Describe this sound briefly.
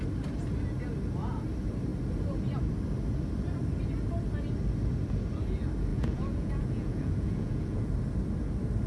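Boeing 757-200 airliner cabin noise on descent.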